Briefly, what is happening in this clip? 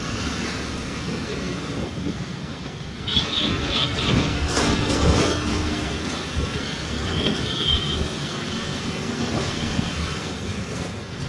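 Ride noise aboard a moving Calcutta Tramways electric tram: a steady low rumble with scattered knocks and clatter, the sound of the tram running on its rails.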